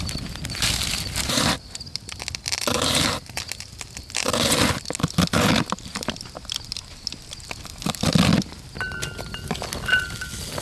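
A kitchen knife crunching through an onion on a plastic cutting board, in irregular separate crunches and knocks, the loudest about halfway and about three-quarters of the way in.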